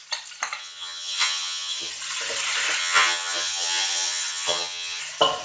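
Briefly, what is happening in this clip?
A slotted metal spatula scrapes and clinks against a metal wok as sliced onion, ginger, garlic and chillies fry in oil with chili sauce stirred in. The sizzling swells and fades several times between sharp spatula clicks.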